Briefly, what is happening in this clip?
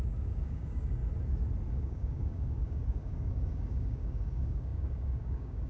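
Steady low rumble of road and tyre noise inside the cabin of a small electric car being driven.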